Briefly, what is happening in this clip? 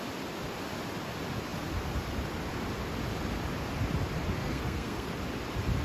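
Steady rush of ocean surf.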